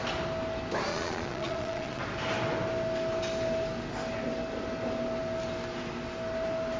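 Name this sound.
workshop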